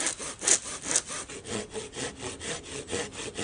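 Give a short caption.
A few scattered metal clicks and knocks as the panels of a folding wood stove are fitted together.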